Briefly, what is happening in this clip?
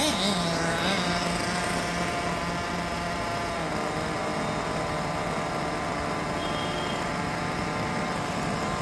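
Small glow-fuel (nitro) engine of a 1/8-scale RC buggy idling with a steady buzz.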